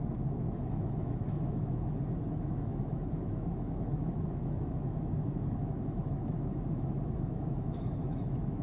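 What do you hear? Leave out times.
Steady cabin noise of an Airbus A330neo in cruise at about 11,600 m: a constant deep roar of airflow and engine drone, unchanging throughout.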